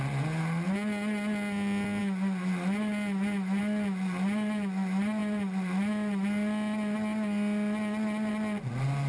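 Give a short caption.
A crosskart's KTM 250 SX two-stroke single-cylinder engine heard onboard.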